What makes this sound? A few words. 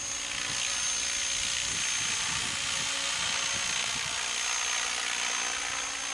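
model helicopter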